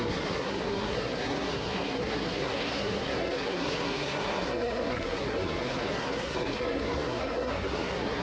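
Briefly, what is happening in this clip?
Freight train cars rolling past close by: a steady loud clatter of steel wheels on rail, with short high-pitched wheel squeals coming and going.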